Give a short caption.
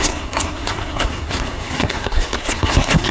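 A cauliflower plant being harvested by hand: a long run of irregular snaps, cracks and rustles from its stalk and leaves, with a few heavier thumps.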